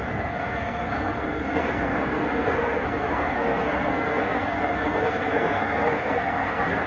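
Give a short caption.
Vancouver SkyTrain car running at speed on its elevated guideway, heard from inside the car: a steady rumble of wheels on rail with a steady hum from the linear induction motor drive.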